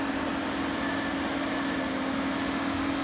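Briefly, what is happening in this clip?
Sandvik Ranger crawler drill rig's diesel engine running steadily at an even pitch.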